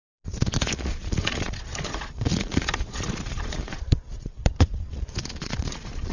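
Dyed gym chalk blocks crushed and crumbled between the hands: dense crunching and crackling that starts just under half a second in, with a few sharp snaps a little past the middle as pieces break.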